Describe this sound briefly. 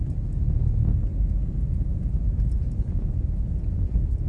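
Car driving on a paved road, heard from inside the cabin: a steady low rumble of engine and tyres.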